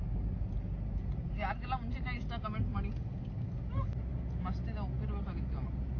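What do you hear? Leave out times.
Steady low rumble of a car driving, heard from inside the cabin.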